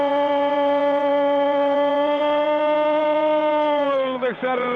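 Radio football commentator's drawn-out goal cry on a penalty kick that has just been scored: one long note held steady for about four and a half seconds, then dipping in pitch and breaking into fast, excited speech near the end.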